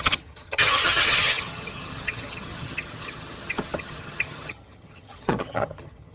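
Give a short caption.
Clicks, taps and rattles of hand tools working on a car's plastic steering column cover: a screwdriver undoing its screws and a plastic pry tool levering the trim apart.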